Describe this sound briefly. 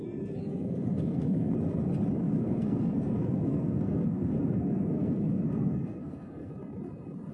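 Jet airliner engines and rolling noise heard from inside the passenger cabin during the takeoff roll on a wet runway.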